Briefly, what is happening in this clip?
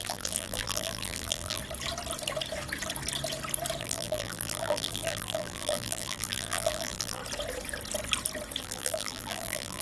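Steady trickling and bubbling of aquarium water, with many small drips and splashes.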